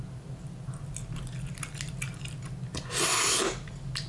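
Close-miked crab eating: faint clicks of a small fork picking Dungeness crab meat from the shell, then, about three seconds in, a loud slurp lasting just under a second as the crab is sucked off the shell into the mouth, cutting off sharply.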